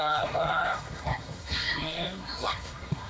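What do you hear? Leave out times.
Distant shouting voices on a soccer field.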